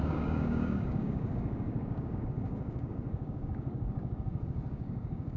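Yamaha R15 V3's single-cylinder engine running at low road speed, a steady low pulsing rumble that grows a little quieter as the ride goes on.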